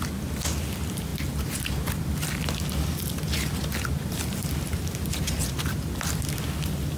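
Inflated clay slime stretched and squeezed by hand, giving faint scattered crackles and small pops, with a sharper click about half a second in and another near the end.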